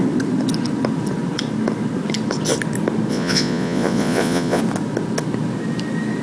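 A toddler chewing chocolate close to the microphone: small, irregular wet mouth clicks and lip smacks, a few sharper than the rest, fading out near the end.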